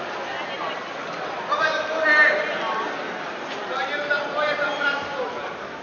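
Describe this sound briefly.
Indistinct voices calling out in a large hall, in short spells.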